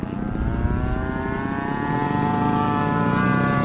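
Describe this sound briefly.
Radio-controlled T-28 Trojan model airplane flying overhead, its engine and propeller note rising and falling in pitch as it manoeuvres.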